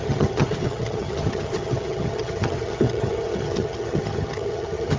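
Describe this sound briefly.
A cat's paws pattering, thumping and scrabbling on carpet as it pounces after a laser dot, with scattered light clicks and jingles that are busiest in the first two-thirds, over a steady low hum.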